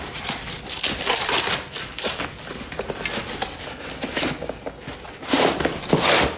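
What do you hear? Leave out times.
Massage gun packaging being handled and opened: irregular crinkling, rustling and tearing.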